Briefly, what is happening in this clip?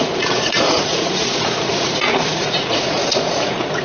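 Metal chopsticks clicking and scraping against a stainless-steel bowl as mixed noodles are stirred and eaten, with small clinks of tableware.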